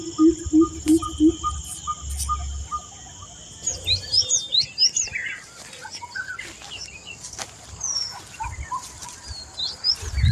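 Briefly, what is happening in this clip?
Rural outdoor birdsong: many short chirps and calls from several birds.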